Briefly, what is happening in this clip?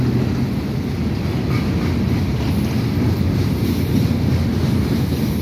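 Empty open-top hopper cars of a long freight train rolling past, their wheels on the rails making a steady, loud low rumble.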